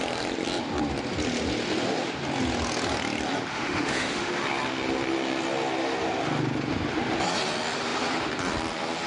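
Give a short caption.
Small car and motorcycle engines running hard as they circle the wooden wall of a Well of Death drum, their pitch rising and falling over and over, with frequent sharp clicks.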